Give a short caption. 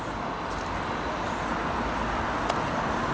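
Road traffic: a motor vehicle running and drawing nearer, growing steadily louder.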